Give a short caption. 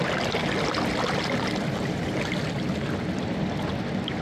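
River water washing and gurgling around the bamboo poles of a raft as it moves across a river, with a few light knocks.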